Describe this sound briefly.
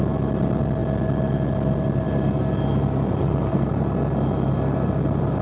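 Helicopter in flight heard from inside the cabin: a loud, steady drone of engine and rotor with a low hum and faint steady whines.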